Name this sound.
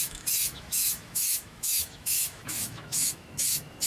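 spray can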